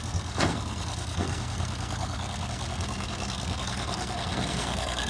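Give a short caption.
Plymouth ML-8 industrial locomotive's engine running as it shoves two rail maintenance vehicles along the track.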